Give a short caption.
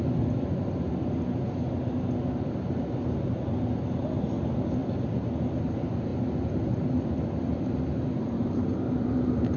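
Steady road and engine noise inside a moving car's cabin at city-road speed: tyre rumble and a constant low hum.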